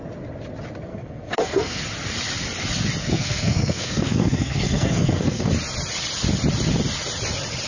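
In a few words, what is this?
spray gun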